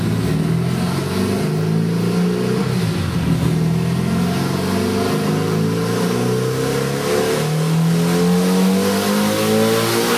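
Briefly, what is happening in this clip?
VW Beetle's air-cooled flat-four engine revving under load on a chassis dyno: a dyno pull.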